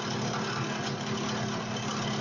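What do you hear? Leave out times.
Drill press motor running steadily as its bit cuts into a wooden board on a homemade three-axis CNC table, a constant hum with a rough cutting noise over it and a few brief scrapes.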